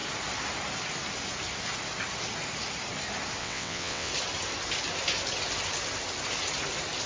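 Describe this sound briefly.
Heavy rain falling steadily, a dense even patter of drops on leaves and yard surfaces.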